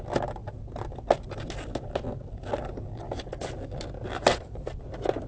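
Hard plastic toy van being fiddled with: irregular light clicks, taps and scrapes of plastic on plastic, with two sharper knocks, one about a second in and one later on, as a stuck storage compartment is worked at and won't open.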